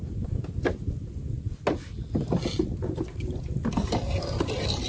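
Small waves lapping against a plastic kayak hull, with a low wind rumble and a few light knocks and clicks as gear on the kayak is handled.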